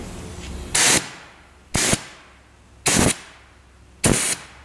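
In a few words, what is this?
compressed air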